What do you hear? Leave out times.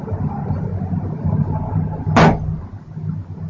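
Small steel tadka pan being swirled over a gas-stove grate.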